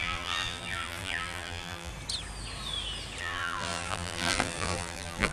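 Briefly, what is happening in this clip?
A few high, falling animal calls over steady outdoor background noise.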